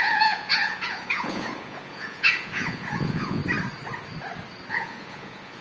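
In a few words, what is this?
puppy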